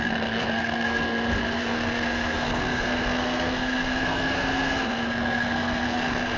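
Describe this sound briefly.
Onboard sound of a Ligier JS53 EVO2 sports prototype's engine running at high speed under load, with wind and road noise. The pitch climbs slowly with a few small drops as the car accelerates.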